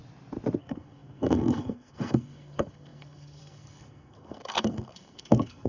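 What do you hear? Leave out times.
A phone camera being handled and set in place on a concrete box: a string of knocks, bumps and rustles from hands on the phone. A steady low hum runs underneath for much of the first two-thirds.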